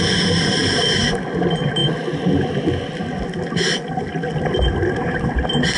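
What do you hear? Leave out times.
Scuba diver breathing through a regulator, heard underwater.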